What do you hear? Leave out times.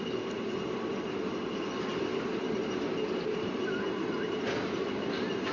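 Intermodal freight train's container wagons rolling past at a street level crossing: a steady rumble with irregular sharp clicks of the wheels.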